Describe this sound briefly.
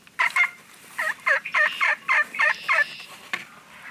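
Wild turkey calling.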